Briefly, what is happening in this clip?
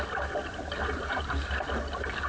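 Water rushing and splashing at the bow of a small wooden sailing dinghy under way in a light chop, with irregular slaps as the hull meets the waves. Wind rumbles on the microphone underneath.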